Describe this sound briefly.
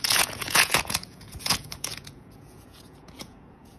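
Foil booster pack wrapper crinkling as it is torn open by hand.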